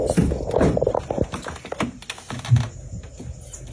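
Irregular clatter of knocks and clicks as a hand and arm work inside a top-loading washing machine's drum, busiest in the first second and a half.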